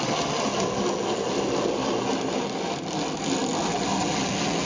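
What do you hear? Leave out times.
009 narrow-gauge model steam locomotive and coach running along the track.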